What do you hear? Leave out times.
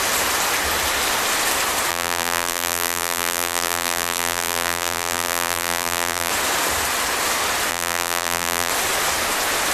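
Steady rain pattering on a tent shelter's fabric, heard from inside, with scattered faint drip ticks and soft thuds.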